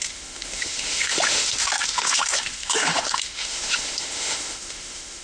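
Water splashing and sloshing in an ice-fishing hole as a hooked fish is pulled out by hand, with a few loud splashes in the first half and then light dripping.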